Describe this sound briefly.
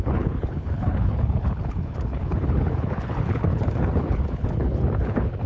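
Wind buffeting the microphone over the steady rumble of a vehicle driving on a rough gravel dirt road, with tyres crunching and stones knocking now and then.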